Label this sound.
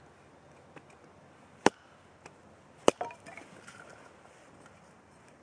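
knife chopping wood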